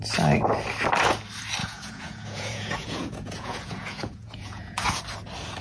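Sheet of pastel paper being handled: scraping and rustling, with a sharp rustle about half a second in and two smaller ones near the end.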